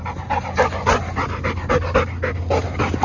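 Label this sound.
dog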